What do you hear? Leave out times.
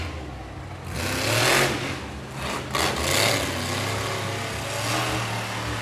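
Monster truck engines revving hard in repeated bursts, pitch rising and falling as the trucks power across a dirt track.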